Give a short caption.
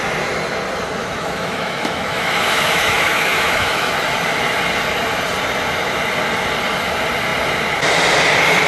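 Steady hissing rush of a portable propane camp-stove burner.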